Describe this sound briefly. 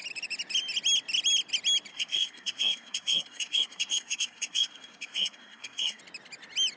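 Mandarin ducks calling.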